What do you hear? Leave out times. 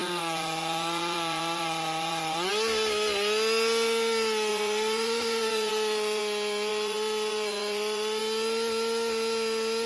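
Husqvarna two-stroke chainsaw cutting into a wooden carving.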